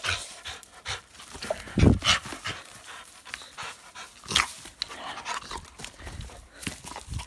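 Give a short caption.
A dog panting in short irregular bursts while tugging on a rubber ring toy.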